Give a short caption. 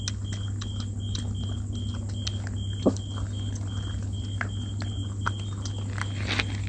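Puppies moving about and chewing on a plastic tarp: scattered light clicks and ticks.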